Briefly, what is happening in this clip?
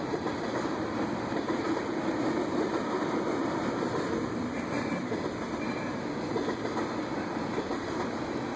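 A freight train of ethanol tank cars rolling steadily past, its steel wheels running on the rails.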